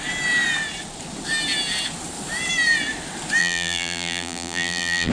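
A predator call sounding a string of high, wavering distress cries, about one a second, each about half a second long, used to lure in coyotes.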